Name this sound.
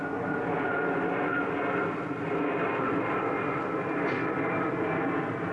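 aircraft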